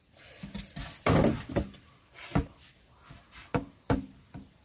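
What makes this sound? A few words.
chopping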